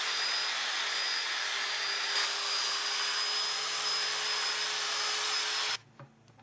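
Hand-held orbital sander running against a steel go-kart frame tube, a steady loud whir with a high whine. It cuts off sharply about six seconds in, followed by a couple of light metal knocks.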